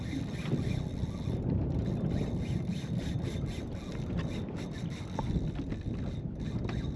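Steady wind on the microphone and sea water washing around a small fishing boat's hull, with a few faint ticks.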